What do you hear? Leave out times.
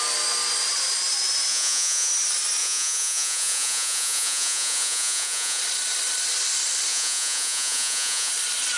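The turbocharger on a homemade wood-fired turbo stove spins up with a high whine that climbs steadily in pitch.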